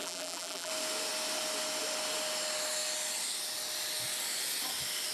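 Shark MessMaster portable wet/dry vacuum running steadily, its hose nozzle pressed into a bathroom sink drain and sucking out hair and grime. It makes a continuous rushing noise with a steady whine, and the whine sinks slightly and fades near the end.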